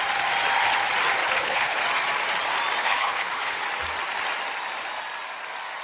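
Studio audience applauding after a performance. The applause slowly dies down and fades out near the end.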